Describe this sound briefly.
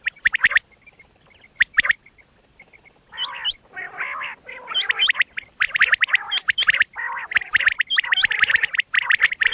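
Common quail calling: clusters of quick, short high notes repeated in bursts with brief gaps.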